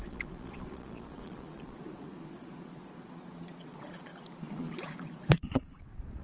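Kayak moving through water: a steady swish with small drips and splashes around the plastic hull and paddle, broken by one sharp knock about five and a half seconds in.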